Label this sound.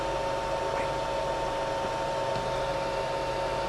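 machine hum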